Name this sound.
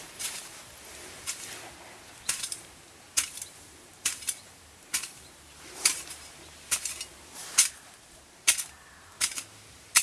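hoe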